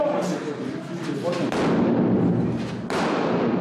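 A man shouts briefly, then two sudden bangs about a second and a half apart from the mock-combat firing, each ringing on in the bare concrete rooms.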